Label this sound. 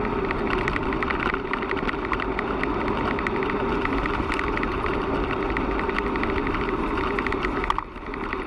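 bicycle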